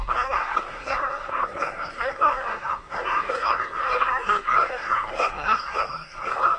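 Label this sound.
dogs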